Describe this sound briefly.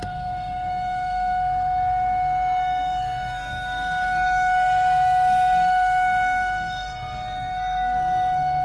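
Federal Signal 2001-SRNB outdoor warning siren sounding a steady single tone during a scheduled test.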